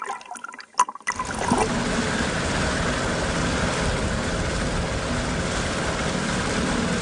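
Small boat's outboard motor running steadily, with water rushing. It cuts in about a second in, after faint water sounds.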